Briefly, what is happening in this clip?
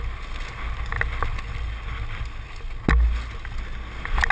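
Mountain bike descending a rocky dirt trail at speed, heard from a helmet camera: a steady low rumble of wind on the microphone, with frequent sharp clicks and rattles from the bike and tyres over stones.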